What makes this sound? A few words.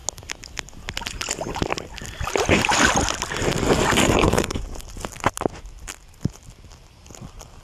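wading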